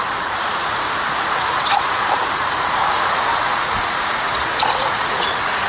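Champagne being poured from the bottle into a row of glass flutes, a steady fizzing pour, with two light clicks about a third of the way in and again near the end.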